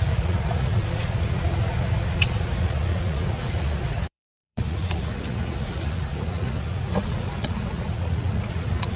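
Insects buzzing steadily in two high tones over a low background rumble, with a few faint clicks; the sound drops out completely for a moment about halfway through.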